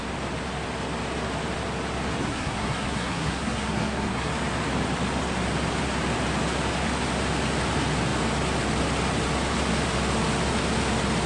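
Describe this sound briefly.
Farm harvest machinery running at work: a steady loud rush of noise over a low engine hum, growing a little louder through the stretch.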